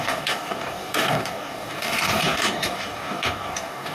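Gear being handled and set down in a small motorboat: a handful of separate knocks and clatters, the loudest at the start, then others about a second apart.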